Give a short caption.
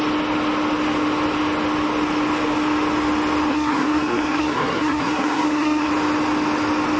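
A steady, loud hum: one unwavering tone over an even hiss.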